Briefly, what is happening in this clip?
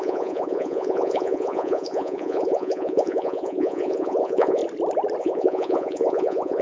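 Water bubbling steadily, a dense stream of small pops and gurgles with no pauses.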